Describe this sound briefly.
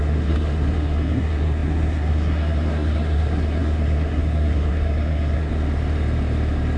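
Grizzly 200cc ATV engine running at a steady speed while riding, a constant low drone that holds the same pitch and level throughout.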